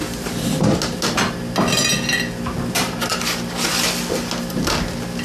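A spatula clinking and scraping against a metal baking sheet as baked cookies are lifted off onto a plate, with one sharp knock about half a second in, the loudest sound.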